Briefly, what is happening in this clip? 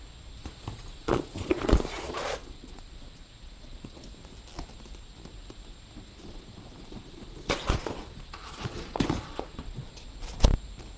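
Clear cellophane and plastic gift wrapping crinkling and rustling in irregular short bursts as it is handled, over a steady low hiss.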